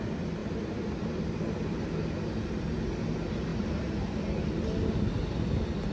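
A New York City Subway R188 train standing at the platform with its doors open, its onboard equipment running in a steady hum. The doors slide shut near the end.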